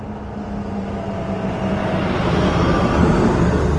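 Car driving, a steady low engine hum with road noise that grows gradually louder.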